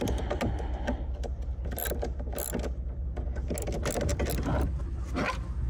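Ratchet wrench clicking in short irregular runs as the bolts holding a stack of plastic traction boards to a truck's rack are undone, with a few sharp knocks of metal and plastic as the boards are pulled free near the end.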